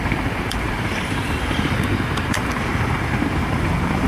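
Steady low rumble of distant road traffic, with two sharp clicks, the second one louder.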